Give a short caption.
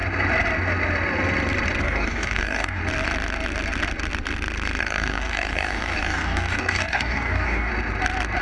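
A go-kart engine heard from on board, its pitch repeatedly rising on the straights and falling into the corners as the driver accelerates and lifts around the track, over a heavy low rumble.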